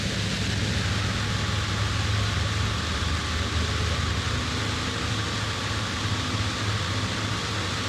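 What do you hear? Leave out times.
Harsh noise wall recording: a dense, unbroken wall of distorted noise with hiss across the whole range over a heavy low drone.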